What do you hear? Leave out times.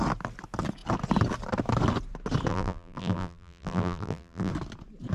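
Footsteps on packed snow and ice, a quick irregular run of crunching steps.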